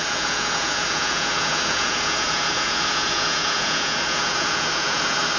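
Handheld Ranger embossing heat tool blowing hot air steadily, a constant fan rush with a faint hum, melting Distress embossing powder. A deeper rumble underneath eases off a little past halfway.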